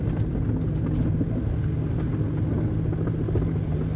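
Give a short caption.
Tracked excavator's diesel engine running under load, heard from inside the cab.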